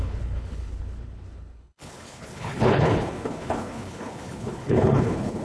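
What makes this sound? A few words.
thunderstorm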